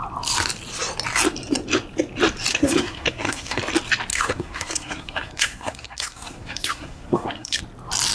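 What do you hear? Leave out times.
Close-miked eating.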